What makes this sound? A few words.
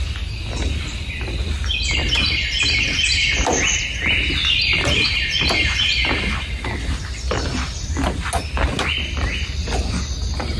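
footsteps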